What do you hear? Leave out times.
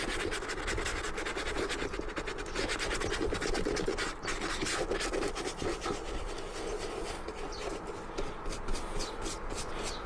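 Fingers and a cloth rubbing leather cream into the upper of a leather boot.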